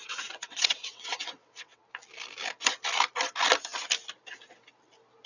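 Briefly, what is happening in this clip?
Scissors cutting through a folded sheet of painted paper.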